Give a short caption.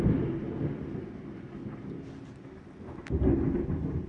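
Thunder.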